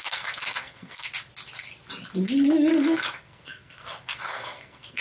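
Plastic cookie wrapper crinkling and tearing as it is opened by hand, in irregular crackles and rustles. A brief rising vocal hum sounds about two and a half seconds in.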